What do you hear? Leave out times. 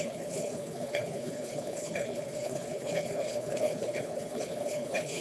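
Pencil scratching on paper in short, irregular strokes while sketching, faint, over a low steady hum.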